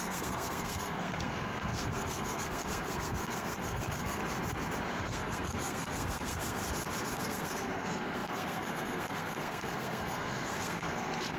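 Coloured pencil shading on paper: a steady scratching from quick back-and-forth strokes.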